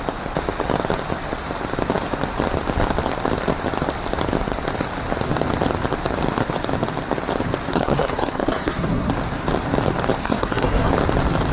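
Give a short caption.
Heavy rain falling steadily, with close drops pattering on an umbrella overhead and on wet ground and puddles.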